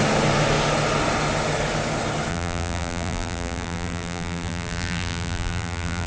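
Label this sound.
bus engine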